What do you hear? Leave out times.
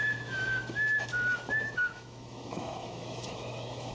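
A person whistling to call puppies.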